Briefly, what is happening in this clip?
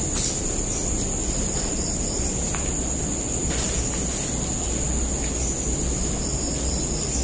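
Steady, high-pitched chorus of night insects.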